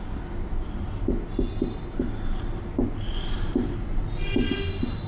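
Marker writing on a whiteboard: about ten light, irregular taps and strokes of the tip as letters are formed, with a brief faint squeak about four and a half seconds in.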